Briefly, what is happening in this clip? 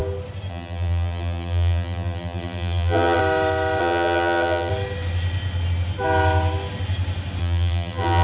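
Diesel freight locomotives' air horn sounding the grade-crossing signal: long, long, short, long.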